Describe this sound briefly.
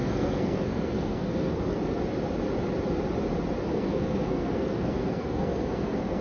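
Steady loud roar of car wash air dryers blowing, heard from a car near the wash bay.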